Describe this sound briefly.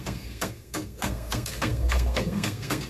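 Pigeons' claws clicking and tapping on wooden boards as the birds walk about.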